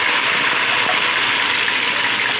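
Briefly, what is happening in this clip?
Ground onion paste sizzling hard in hot mustard oil in an aluminium pot; the sizzle slowly dies down.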